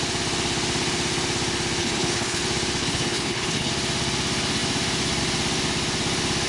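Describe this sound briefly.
Maize polisher running steadily while it processes maize, a constant, unchanging machine drone.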